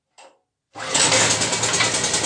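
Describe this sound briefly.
Generator engine started on its key switch: a few clicks and a short burst of noise.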